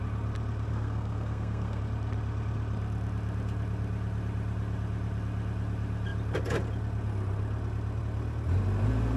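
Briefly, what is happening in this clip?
Excavator's diesel engine running steadily under work, with a few sharp clanks.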